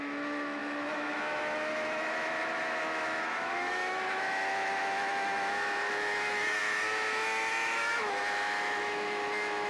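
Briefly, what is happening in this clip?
Sport motorcycle engine running hard at high revs on a race track, heard from a camera mounted on the bike over wind rush.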